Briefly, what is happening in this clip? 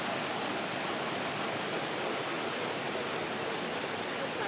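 Water running over a small rock cascade and splashing into an ornamental garden pond: a steady, even rush.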